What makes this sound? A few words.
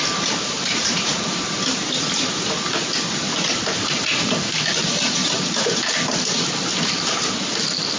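parrot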